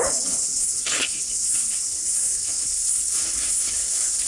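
A steady high-pitched hiss, with one short sharp rustle about a second in.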